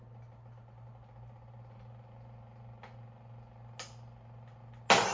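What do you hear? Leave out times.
3D-printed robot arm's stepper motors whining faintly as it moves.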